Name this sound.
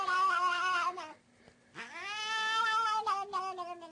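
cat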